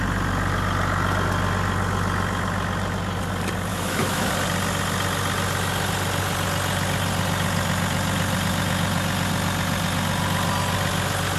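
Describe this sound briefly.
Hino Liesse II bus's 1HD-FTE 4.2-litre straight-six turbo diesel idling steadily.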